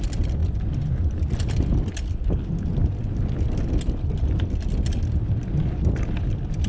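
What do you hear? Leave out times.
Mountain bike rattling and clattering over a rough, bumpy dirt forest track, with many irregular knocks from the bike and wind rumbling on the microphone.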